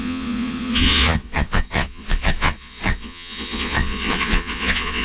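CNC mill spindle running with a steady hum, then about a second in the cutter crashes into the metal workpiece with a loud bang. A rapid run of sharp metallic knocks follows for about two seconds, then a few scattered knocks.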